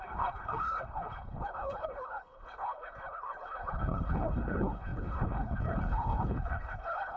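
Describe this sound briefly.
A dense, continuous chorus of goose honking.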